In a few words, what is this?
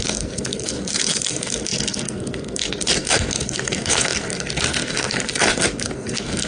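card pack wrapper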